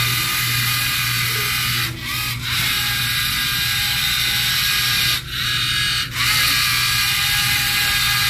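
LEGO Mindstorms EV3 robot's geared drive motors whirring steadily as it drives, with short breaks about 2.5 s in and again about 5.5 s in.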